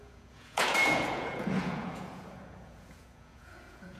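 A bat hitting a ball: two sharp cracks about a fifth of a second apart, a little under a second in, with a brief metallic ring and an echo that fades over the next two seconds.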